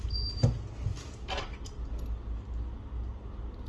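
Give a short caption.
Small clicks and brief scrapes of tools handling a phone's parts during a repair.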